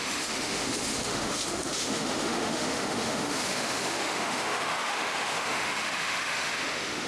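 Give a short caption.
Sea surf.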